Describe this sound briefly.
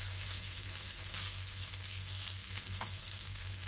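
Fried rice sizzling in a ceramic-coated frying pan with a steady high hiss, while a wooden spatula stirs and scrapes through it with scattered light taps against the pan.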